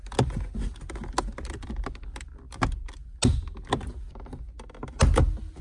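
Plastic center console trim panel being pried up with a small pry tool and fingers: irregular clicks and creaks from the plastic and its retaining clips, with a few louder clicks around the middle and near the end.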